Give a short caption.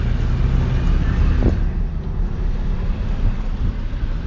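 A car on the move, heard from inside the cabin: a steady low engine and road rumble.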